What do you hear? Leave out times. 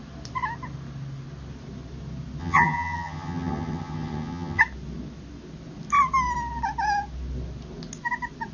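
Young grey tabby kitten meowing over and over.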